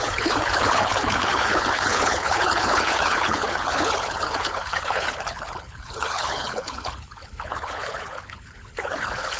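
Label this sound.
water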